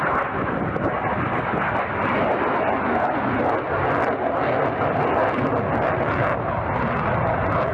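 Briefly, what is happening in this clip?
Jet noise from an F/A-18 Hornet's twin General Electric F404 engines as it flies a display: a loud, steady rush.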